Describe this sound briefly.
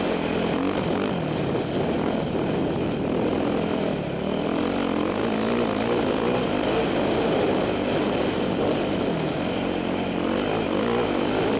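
2006 Yamaha YZ450F's single-cylinder four-stroke engine running under way on a dirt trail. Its pitch keeps rising and falling as the throttle is opened and closed.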